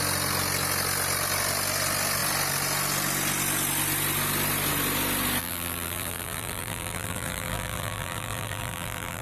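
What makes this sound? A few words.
tractor engine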